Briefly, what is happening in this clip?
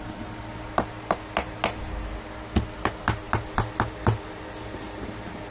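A statue and its base being handled by hand.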